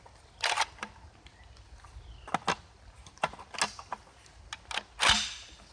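Sharp metallic clicks and clacks from handling an SDS Lynx 12 semi-automatic 12-gauge shotgun, then one loud shot about five seconds in that echoes briefly through the trees.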